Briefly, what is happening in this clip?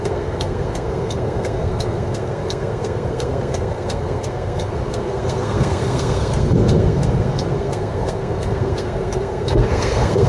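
Steady rushing outdoor background noise with scattered sharp knocks.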